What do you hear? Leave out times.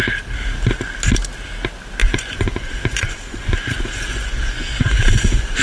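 Snowboard sliding and carving through deep soft snow: a continuous swishing scrape with frequent irregular knocks and bumps, heard through a camera carried by the rider.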